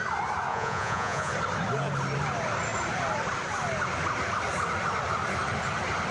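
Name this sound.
siren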